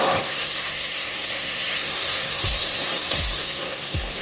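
Sliced tomato, onion, garlic and ginger sizzling in hot oil in a metal pot as a spoon stirs them, with a steady hiss and a few sharp clicks of the spoon against the pot.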